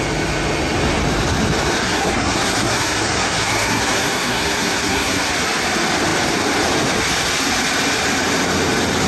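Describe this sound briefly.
Diesel train's engines running with a steady low hum.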